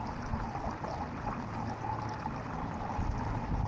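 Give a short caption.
Steady outdoor rush of shallow water in a concrete ditch.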